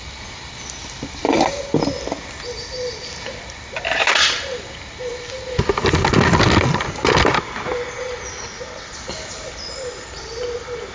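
Several short bursts of close crackling and rustling, the loudest a cluster about five and a half to six and a half seconds in, with faint bird calls in between.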